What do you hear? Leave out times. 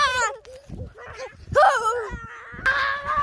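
Children's voices crying out without clear words.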